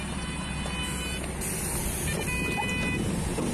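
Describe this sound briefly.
Czech Railways class 814 Regionova diesel railcar's brakes squealing with a high, steady squeal as it draws to a stop alongside the platform.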